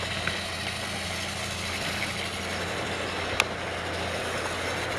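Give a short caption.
Battery-powered Trackmaster toy train motor whirring as the engine runs along plastic track.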